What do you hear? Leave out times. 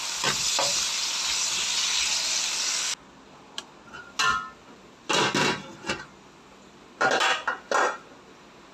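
Garlic, onion and meat frying in hot oil in a steel wok: a steady sizzle with small clinks of stirring.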